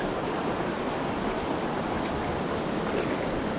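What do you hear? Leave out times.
River water running steadily, an even rushing noise.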